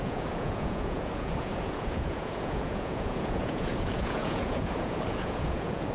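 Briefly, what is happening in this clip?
Sea washing against a rocky shore, a steady rushing with slight swells, with wind buffeting the microphone.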